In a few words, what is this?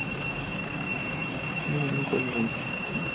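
insects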